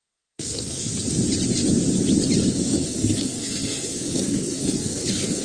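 A lioness lapping water, heard as faint wet clicks over a steady low rumble. The sound cuts out completely for about the first half-second.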